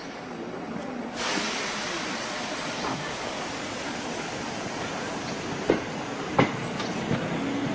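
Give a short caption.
Electric commuter train moving off along the platform, its running noise growing louder as it passes close by.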